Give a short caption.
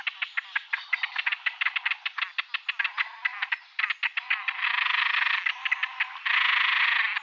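Great crested grebe calling.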